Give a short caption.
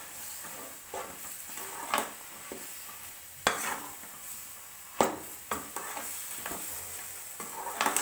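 Ground masala paste sizzling as it is sautéed in a metal kadai.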